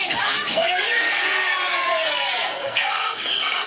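A crowd of children shouting and shrieking together, many high voices rising and falling at once, dying down after about three seconds.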